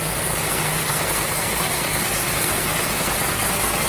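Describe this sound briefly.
Heavy dump truck's diesel engine running steadily.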